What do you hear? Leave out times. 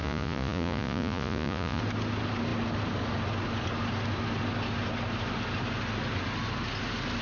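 Claas Xerion tractor and Jenz HEM 583 drum wood chipper running steadily together, chipping tree-crown material: a deep engine drone under a continuous noisy rush.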